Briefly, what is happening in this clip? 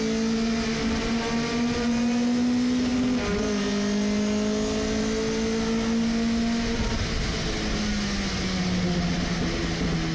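Race pickup truck's engine heard from inside the cab at racing speed, the revs climbing steadily through each gear and dropping sharply at gear changes and lifts off the throttle, several times over.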